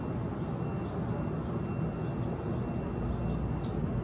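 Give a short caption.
Pig frogs grunting in a low, continuous rumbling chorus.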